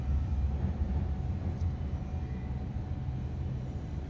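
A steady low background rumble.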